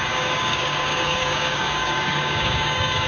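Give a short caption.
Crown CT33123 inverter welding machine switched on and idling, its cooling fan running: a steady whirring hiss with a few faint steady tones and a low hum.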